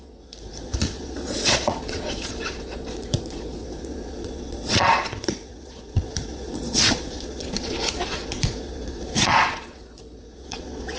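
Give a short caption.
Kitchen knife cutting through watermelon and knocking down onto a wooden cutting board.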